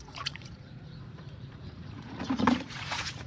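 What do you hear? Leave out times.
Hands sloshing and splashing in shallow muddy water while groping for fish.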